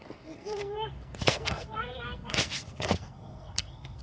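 Two short, wordless, high-pitched voice sounds, with several sharp knocks and clicks from the phone being handled close to the microphone.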